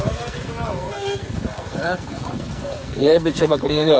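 Goats bleating, several long wavering calls in the first two seconds, over the steady running of a motorcycle engine.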